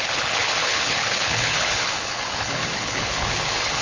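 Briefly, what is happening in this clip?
Blanched sweet potato leaves and garlic sizzling in hot oil in a wok as they are tossed quickly with chopsticks: a steady frying hiss.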